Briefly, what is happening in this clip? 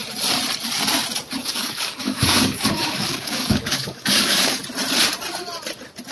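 Thin plastic bag rustling and crinkling in irregular bursts as it is pulled and torn open off a cardboard box, with the cardboard rubbing against it.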